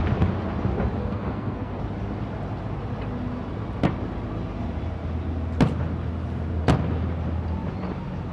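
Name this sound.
fireworks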